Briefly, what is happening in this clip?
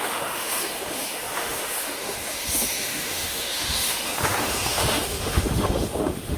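Wind rushing over the microphone during a descent of a groomed ski slope, with the scrape of edges on packed snow coming and going in uneven surges.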